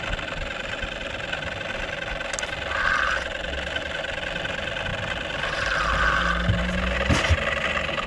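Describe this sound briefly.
An outboard motor running steadily at low revs.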